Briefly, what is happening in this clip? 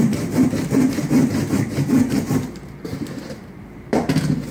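A hand blade sawing back and forth through a ceiling tile to cut a round hole. The quick scraping strokes are broken by several brief pauses.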